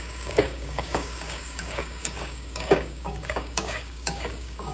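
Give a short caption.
Sliced bitter melon and garlic sizzling in oil in a stone-coated nonstick frying pan while wooden chopsticks stir and toss it, tapping and scraping against the pan at irregular moments.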